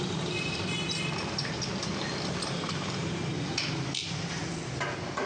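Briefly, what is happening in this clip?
Scattered metallic clinks and knocks as the jaws of a metal lathe's three-jaw chuck are adjusted by hand.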